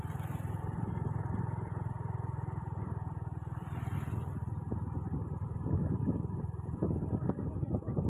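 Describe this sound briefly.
Motorcycle engine running steadily at cruising speed, with road and wind noise.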